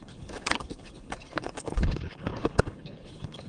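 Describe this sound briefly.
Irregular clicks and knocks of hand tools and metal parts being handled on a zero-turn mower deck during a deck belt change.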